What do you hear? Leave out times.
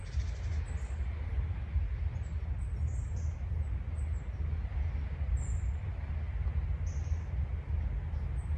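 Forest songbirds chirping, with many short high calls scattered all through, over a steady low rumble.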